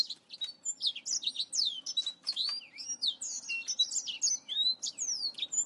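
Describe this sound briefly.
Zebra finches chattering and calling: a dense, rapid run of short high chirps that carries on almost without a break.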